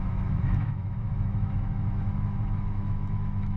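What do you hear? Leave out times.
Mazda MX-5 race car's four-cylinder engine running hard under racing load, heard from inside the stripped cockpit. The steady drone is broken by a few brief dips.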